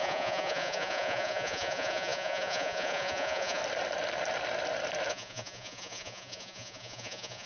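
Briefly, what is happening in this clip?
Cube steaks in onion gravy simmering in a pan.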